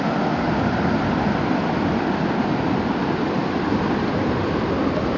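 Steady rush of a fast river running over rapids, an even noise with no change.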